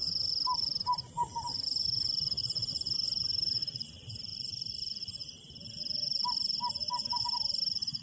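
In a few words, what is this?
cricket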